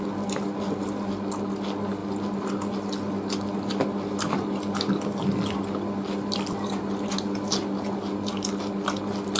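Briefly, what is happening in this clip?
Close-up eating sounds of two people eating roast chicken and rice by hand: chewing and tearing meat, heard as many small sharp clicks and crackles. Under it runs a steady low hum.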